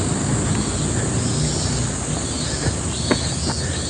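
Insects calling steadily from the trees in a high, continuous chorus, with a softer pulsing call beneath it. A single sharp click sounds a little under three and a half seconds in.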